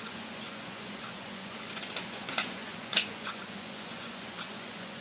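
Scissors snipping slits into a tube: a few sharp clicks, the loudest about three seconds in, over a low steady hum.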